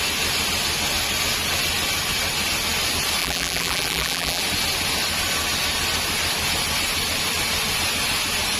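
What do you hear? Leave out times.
Band sawmill blade cutting lengthwise through a teak log, a steady hiss of the blade in the wood with the machine's low hum underneath.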